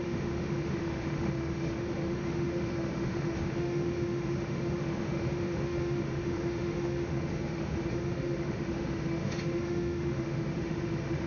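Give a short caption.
Cabin noise inside a Boeing 787-9 taxiing with its GEnx-1B engines at idle: a steady drone holding one constant mid-pitched hum over a low rumble.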